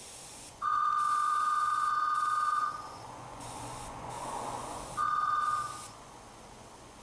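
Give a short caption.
Airbrush spraying in many short, separate bursts of high air hiss as the trigger is pressed and released.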